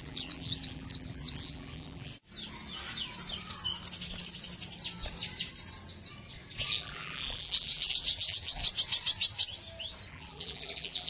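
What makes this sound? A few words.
sunbird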